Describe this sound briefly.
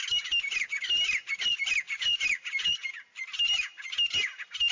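Grey francolin calling.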